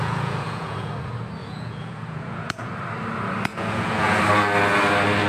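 Motor vehicle engine running steadily, with an engine note growing louder from about four seconds in; two short breaks near the middle.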